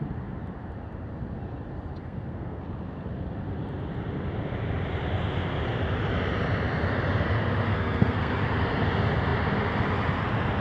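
Jet noise from a KLM Fokker 100's rear-mounted Rolls-Royce Tay turbofans at take-off thrust as the aircraft climbs away. It is a steady rushing rumble that swells louder over the middle few seconds and then holds.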